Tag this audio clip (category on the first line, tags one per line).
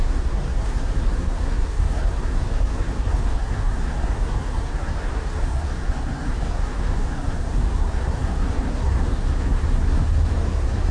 Soundscapes > Nature
field-recording
alice-holt-forest
meadow
soundscape
nature
natural-soundscape
phenological-recording
raspberry-pi